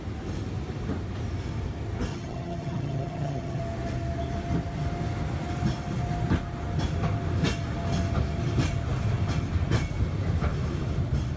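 Hong Kong Peak Tram funicular car rolling past on its rails without stopping: a steady low rumble with many sharp clicks from the wheels on the track and a thin steady whine that settles slightly lower in pitch. It cuts off suddenly at the end.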